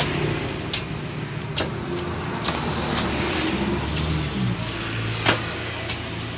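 Machete chopping the husk of a young green coconut on a wooden stump, a sharp chop about once a second, hacking the top open so the flesh can be got out.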